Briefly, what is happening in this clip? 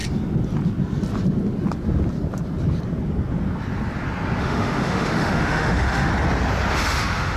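Strong wind buffeting the microphone in open country: a steady low rumble throughout.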